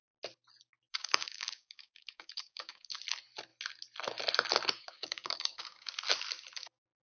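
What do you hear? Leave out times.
Plastic and foil candy wrappers crinkling and crackling in the hands as sweets are unwrapped: a biscuit cup, a lollipop's cellophane wrapper and a Kit Kat's foil wrapper. It comes in several bursts of rustling with short silent gaps between them.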